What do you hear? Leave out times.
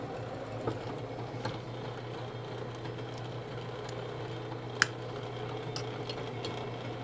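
Hammer striking a center punch on small steel plates resting on an anvil.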